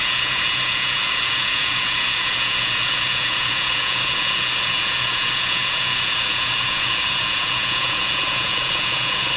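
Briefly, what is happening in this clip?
Bell 430 helicopter's twin turboshaft engines and rotor running steadily, a high turbine whine over a low rotor hum.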